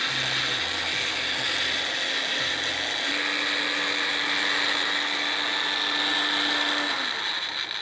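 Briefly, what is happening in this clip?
Magic Bullet blender motor running, blending a thick mix of petroleum jelly, aloe vera gel and olive oil.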